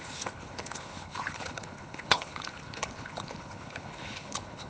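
A knife scraping and trimming wet cactus pads over a bowl of water, with water dripping and splashing and scattered small clicks, the sharpest a little past two seconds in.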